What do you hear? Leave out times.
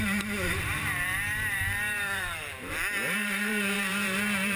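KTM 125 two-stroke motocross engine revving hard, its pitch climbing and dropping over and over with the throttle and gear changes, with a few brief cuts. Wind rushes over the microphone, and there are sharp knocks from the bike hitting bumps.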